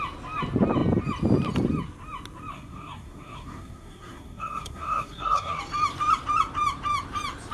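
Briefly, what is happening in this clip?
Gulls calling.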